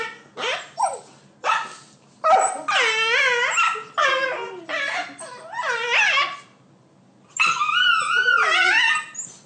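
Puppies yipping and barking: a few short yips, one sharp bark about two and a half seconds in, then four long whining cries that waver up and down in pitch, the last near the end.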